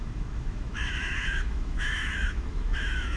Vilnius, Lithuania, moving ice at Zverynas Bridge
Moving ice on river. Recorded with omni mics